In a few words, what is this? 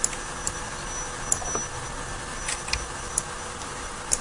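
computer keyboard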